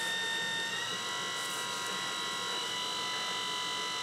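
Electric potter's wheel motor whining steadily under a lump of wet clay being coned up during centering; the whine steps up slightly in pitch about a second in.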